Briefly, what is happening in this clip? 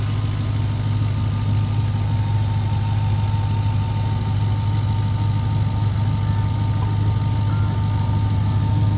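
Supercharged 6.2-litre V8 of a 2021 Ram TRX idling steadily with a deep, even hum.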